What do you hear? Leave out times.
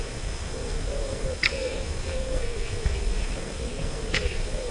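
A woodpecker calling near the nest: about nine sharp, short call notes at irregular intervals, each falling quickly in pitch.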